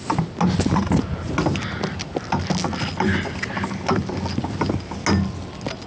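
Footsteps and irregular clicks and knocks on a playground climbing structure's perforated metal deck, with one sharper knock about five seconds in.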